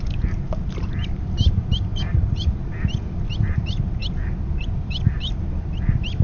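Duckling peeping over and over, about two short high-pitched peeps a second. These are distress calls from a duckling caught on a fishing lure's hook while the hook is worked free.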